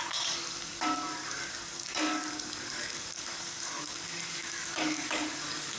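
Semolina (rava) dough pieces deep-frying in hot oil in a kadai, a steady sizzle throughout. Five sharp clicks cut through it, a few ringing briefly.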